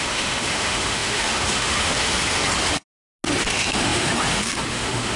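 Steady hiss of water at a zoo pond, which cuts out completely for a moment about three seconds in and then returns with two short, sharp high sounds.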